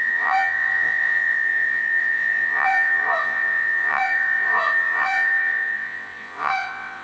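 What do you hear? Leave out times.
Recorded Canada goose call honks played back: short clucks and honks with a sharp break in pitch, in irregular pairs and clusters, as if two geese were calling.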